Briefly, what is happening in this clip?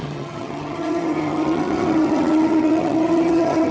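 Several superbike racing motorcycles accelerating hard up through the gears. Their engine notes climb and drop sharply at each upshift, the strands overlapping as the bikes pass one another.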